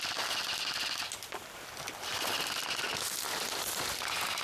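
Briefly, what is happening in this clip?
Airsoft guns firing on full auto.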